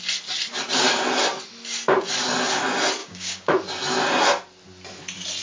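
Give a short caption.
Rapid back-and-forth hand scrubbing of rusty steel eggbeater-drill parts with a wooden sanding stick.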